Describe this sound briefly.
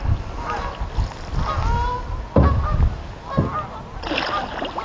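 Geese honking, faint short calls repeated on and off.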